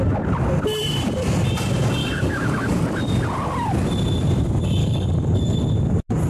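Busy street traffic with vehicle horns tooting in short bursts over the steady running of engines and tyres. The sound drops out for an instant about six seconds in.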